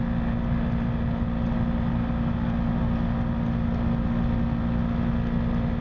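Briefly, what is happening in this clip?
Diesel locomotive idling, a steady, unchanging engine hum with a strong low tone.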